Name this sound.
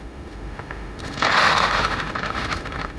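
pet food pouring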